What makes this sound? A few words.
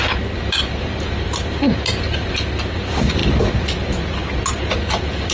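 cutlery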